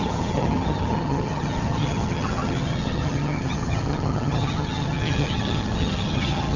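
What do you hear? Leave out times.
Outdoor woodland ambience: a steady low rumble under many short, high chirping calls.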